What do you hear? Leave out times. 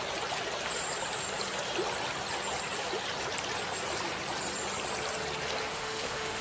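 Steady rush of running water, like a stream, as an even hiss, with faint short high chirps now and then.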